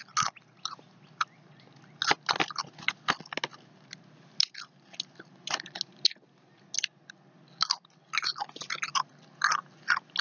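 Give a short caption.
Pringles potato crisps bitten and chewed close to the microphone: clusters of sharp crunches, one after each bite, with short pauses between.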